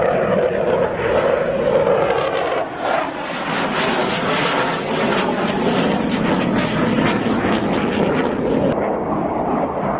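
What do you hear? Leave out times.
Dassault Mirage 2000 fighter jets flying a display, their jet engines loud and rumbling overhead.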